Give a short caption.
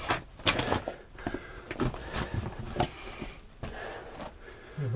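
Someone scrambling over loose rock and debris: irregular knocks, scrapes and crunches of boots and hands on stone.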